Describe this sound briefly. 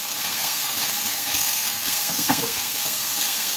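Food frying in oil in a non-stick pan: a steady sizzle, with a few sharp knocks and a short rattling scrape of a silicone spatula against the pan as it is stirred.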